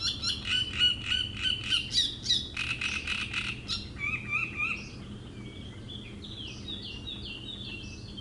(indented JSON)
{
  "title": "Roselière plage Chatillon, Chindrieux, France - Rousserole turdoïde.",
  "date": "2004-05-15 09:30:00",
  "description": "Le chant criard de la rousserolle turdoïde un migrateur qui vient d'Afrique. Elle peut chanter jour et nuit.",
  "latitude": "45.80",
  "longitude": "5.85",
  "altitude": "235",
  "timezone": "Europe/Paris"
}